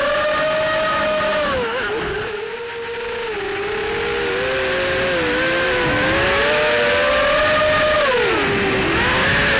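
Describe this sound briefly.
Onboard sound of a Shen Drones Krieger FPV quadcopter: several brushless motors and propellers whining together, their pitch rising and falling constantly with throttle during acrobatic flight.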